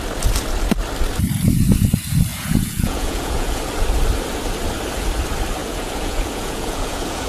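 Steady outdoor background noise with a low rumble, a few sharp clicks and uneven low gusts in the first three seconds, then an even rushing hiss.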